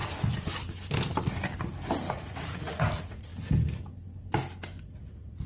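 Unboxing handling noise: a foam packing insert and a plastic-bagged humidifier lifted out of a cardboard box, rustling and crinkling, with three sharp knocks around the middle as the parts are set down.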